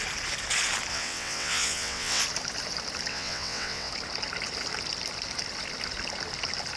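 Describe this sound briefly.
Small woodland creek trickling and babbling over flat rocks: a steady rush of running water.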